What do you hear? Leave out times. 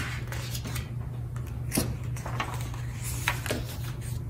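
A page of a paper picture book being turned.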